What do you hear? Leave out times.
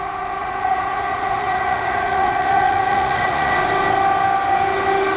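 Freight train hauled by a ČD Cargo class 122 electric locomotive approaching through a curve.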